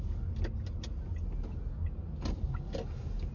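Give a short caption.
Low, steady rumble of a car's engine and tyres heard from inside the cabin while driving along city streets.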